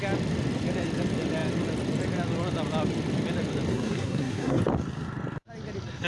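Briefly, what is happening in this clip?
Wind rushing over the microphone and the running of the open vehicle the men are riding on as it drives along a road.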